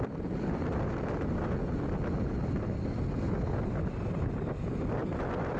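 Loud, steady wind buffeting the microphone of a moving motorcycle, with rumbling road and vehicle noise underneath.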